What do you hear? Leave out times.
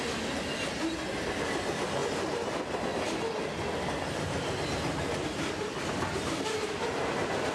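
Freight cars of a long mixed freight train rolling steadily past: a continuous rumble and rattle of steel wheels on rail, with clickety-clack over the rail joints.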